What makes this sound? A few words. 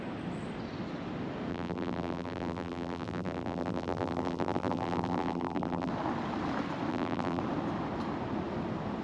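street ambience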